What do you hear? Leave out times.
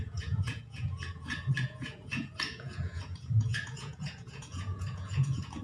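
Metal spoon stirring and scraping sticky glue slime in a ceramic bowl.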